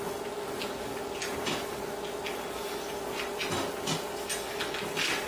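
A few small, scattered clicks and rubs of hands working wire twist ties off cast iron grill grate inserts and shifting the cast iron pieces in their cardboard tray, over a steady faint hum.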